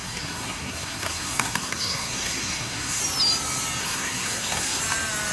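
Electric motor and propeller of a HobbyZone Delta Ray RC plane whining faintly overhead, its pitch drifting up and down with the throttle, over a steady wind rumble, with a few short high chirps.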